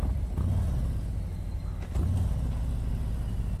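2019 Harley-Davidson Street Glide's Milwaukee-Eight 107 V-twin running at low revs on the move, a low rumble that swells a couple of times.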